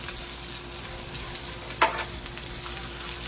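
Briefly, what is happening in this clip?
Shami kababs shallow-frying in oil over a medium flame: a steady sizzle, with a few light clicks of a metal spatula against the pan as the patties are flipped.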